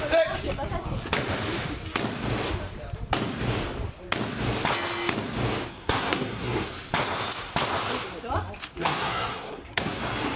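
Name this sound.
gunshot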